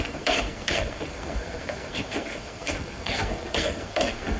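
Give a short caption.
A hand vegetable peeler scraping the skin off a butternut squash in short, faint strokes at irregular intervals.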